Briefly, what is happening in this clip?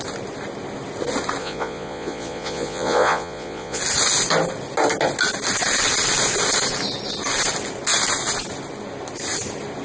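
Irregular clatter of knocks and metallic clinks as objects are handled and moved around the front of an old van.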